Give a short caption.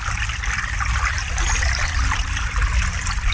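Small woodland stream running steadily over a low step in a little cascade.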